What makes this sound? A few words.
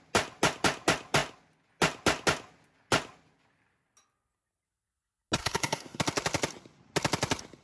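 rifle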